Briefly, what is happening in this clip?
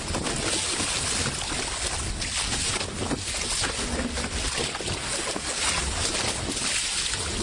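Wind buffeting the microphone: a steady rushing noise with a gusting low rumble.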